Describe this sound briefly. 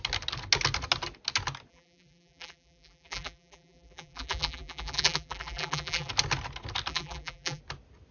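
Typing on a full-size computer keyboard.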